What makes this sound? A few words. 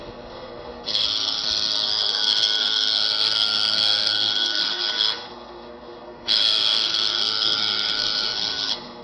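tattoo machine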